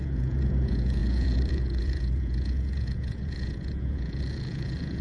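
Steady low engine drone and road noise from a vehicle driving in traffic, swelling slightly about a second in and then easing.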